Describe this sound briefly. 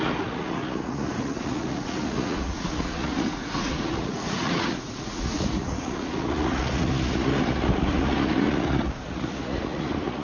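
Wind rushing over the camera microphone and a snowboard's edge scraping and sliding over packed snow during a run, swelling and easing as the rider changes edges.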